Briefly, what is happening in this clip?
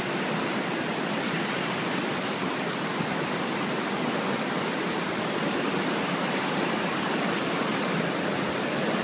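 Muddy, flood-swollen creek rushing and churning over rocks beside the road, a steady roar of water.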